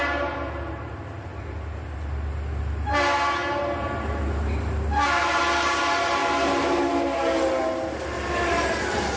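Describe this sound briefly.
Leslie RS3L air horn on an EMD SD40-2 diesel locomotive sounding at a grade crossing.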